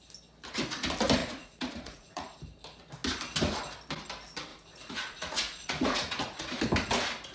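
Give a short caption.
A dog and a cat play-fighting on a hard floor: paws and claws scrabbling and clicking.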